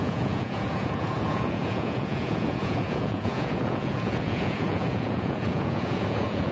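Steady rush of wind buffeting the microphone, mixed with road noise from a tour bus driving on wet roads.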